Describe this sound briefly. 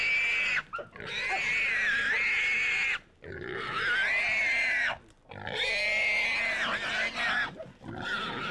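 Wild pig squealing while held by pig dogs.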